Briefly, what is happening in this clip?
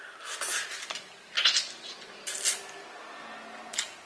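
Crab-leg shells cracking and being pulled apart by hand, with wet chewing and mouth sounds: a handful of short, sharp crackles spread through.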